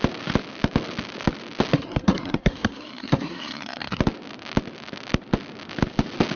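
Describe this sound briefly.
Aerial fireworks bursting in quick succession.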